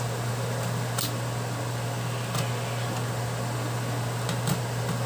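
Needle-nose pliers working on components of a car engine ECU circuit board: a few sharp small metal clicks, the loudest about a second in, over a steady low hum.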